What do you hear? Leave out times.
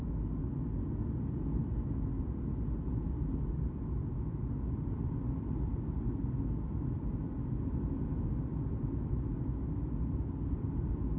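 Steady, loud cabin noise of a Boeing 737-8200 on final approach with flaps extended, heard from a window seat over the wing: CFM LEAP-1B engine rumble and airflow noise, unchanging throughout.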